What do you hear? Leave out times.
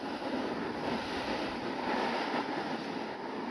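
Steady scraping hiss of skis or snowboard edges sliding over packed snow on a descent, mixed with wind on the microphone.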